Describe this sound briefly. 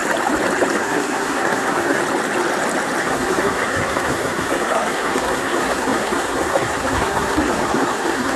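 Shallow rocky stream running steadily over and between boulders, a continuous even sound of flowing water.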